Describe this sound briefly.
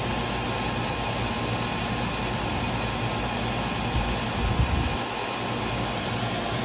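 Refrigeration vacuum pump running steadily with a constant hum while it evacuates a residential heat pump through a single hose, the system pulled down to around 2,500 microns.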